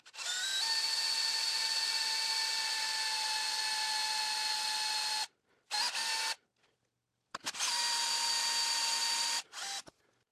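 Drill running a small bit through a right-angle adapter, drilling into a metal lathe carriage. It gives a steady motor whine that rises in pitch as it spins up: one run of about five seconds, a short burst, then a run of about two seconds.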